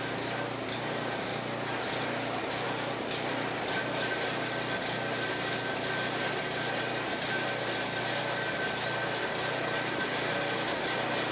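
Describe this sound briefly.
8 hp single-cylinder Briggs & Stratton engine of a Craftsman 827 snow blower running steadily as it warms up off choke.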